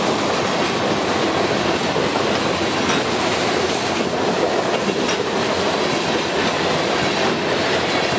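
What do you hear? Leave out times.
A CN freight train's diesel locomotive sounds its air horn, a chord of several tones, as it approaches.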